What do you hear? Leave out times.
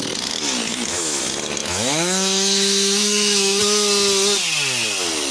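Stihl MS 362 two-stroke chainsaw at full throttle cutting through acacia (black locust) logs, its pitch sagging and recovering again and again as the chain bites.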